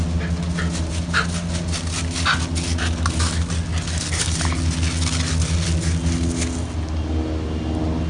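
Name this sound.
gravel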